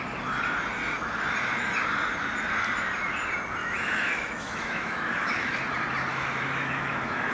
Rathgannon, Warrenpoint, Newry, UK - Rathgannon Competing Crow Colonies
Recorded with a Roland R-26 and a pair of DPA 4060s
26 May 2018, ~20:00